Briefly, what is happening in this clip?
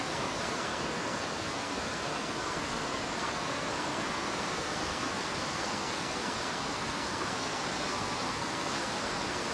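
Steady rush of a fast-flowing river running over rocks, an even hiss without breaks.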